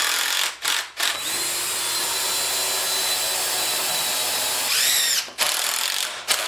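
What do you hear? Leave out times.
DeWalt 20V cordless driver driving screws into a wooden frame.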